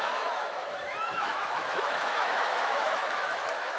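Theatre audience laughing: a steady wash of crowd laughter, with a voice or two standing out about a second in.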